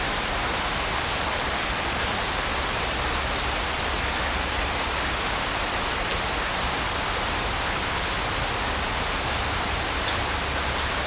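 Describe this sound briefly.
Steady rain falling on grass close to the microphone, with single louder drops ticking now and then.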